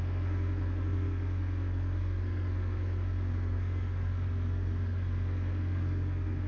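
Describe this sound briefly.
Narrowboat's diesel engine running steadily while cruising, a deep even drone.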